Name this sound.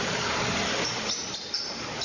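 PC case standoffs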